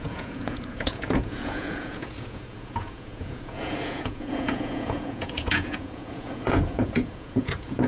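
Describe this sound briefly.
Metal-tipped loom knitting hook and fingers clicking and scraping against the plastic pegs of an afghan knitting loom as yarn loops are lifted over. The light clicks come irregularly.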